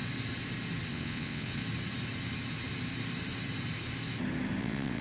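CNC milling machine running: a steady hiss with a low hum. About four seconds in, the high hiss drops away and a steady low hum tone remains.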